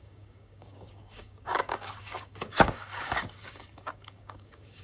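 A page of a picture book being turned by hand: paper rustling and sliding for about two seconds, with a soft knock near the middle as the page settles.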